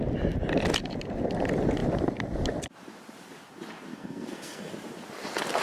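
A cracked sled sliding fast down a snowy slope: a loud rushing scrape of snow, with wind buffeting the microphone, that cuts off abruptly about halfway through. It stays quieter after that, and a second rush of scraping noise starts near the end.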